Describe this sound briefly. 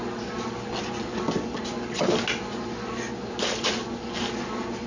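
Kitten scrambling around a cardboard box.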